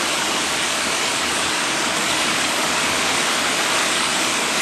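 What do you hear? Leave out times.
Heavy equipment engine running steadily, heard as a loud, even rushing noise.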